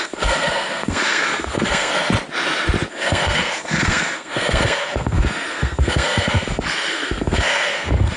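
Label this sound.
breathing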